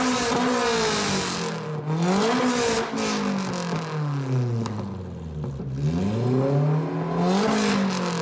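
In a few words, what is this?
car engine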